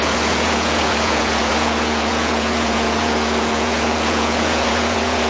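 Cessna 172P's four-cylinder Lycoming O-320 engine and propeller running steadily at takeoff power during the roll down the runway, heard from outside under the wing, with a constant rush of wind over the microphone.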